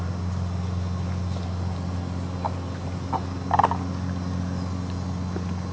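Labrador retriever puppies giving a few faint, short whimpers and squeaks, with a brief cluster of little yelps a little under four seconds in.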